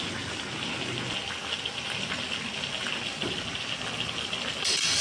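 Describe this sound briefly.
A spatula clanking and scraping against a metal pan while stir-frying sliced bottle gourd, with a low sizzle underneath. The clanks come in irregular clusters of strokes.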